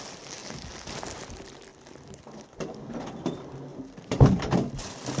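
Plastic carrier bag crinkling and rustling as it is carried, with handling noise and a louder thump about two-thirds of the way through.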